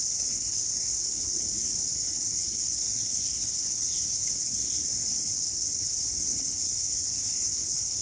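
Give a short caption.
Steady, high-pitched insect chorus, a continuous unbroken drone, over a low background rumble.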